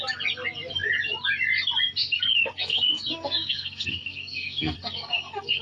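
Several yellow-vented bulbuls chirping and chattering in a rapid run of short, high calls.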